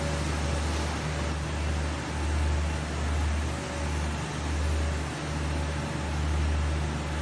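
Extrusion laminating machine running, with a steady mechanical whir over a loud low hum that swells and eases every second or so.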